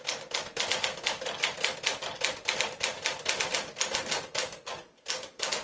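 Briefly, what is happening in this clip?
1956 Smith-Corona Clipper manual typewriter being typed on.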